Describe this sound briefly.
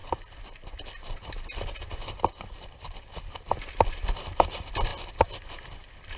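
Mountain bike ridden along a dirt trail: a rumble from the tyres and frame, with frequent sharp knocks and rattles as it rolls over bumps.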